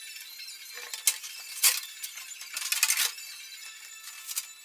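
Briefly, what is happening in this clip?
Red PEX plastic water tubing being pulled and fed through a bundle of other PEX lines by hand: a scattering of sharp clicks, knocks and scrapes as the tubing rubs and taps against other tubing and the manifold.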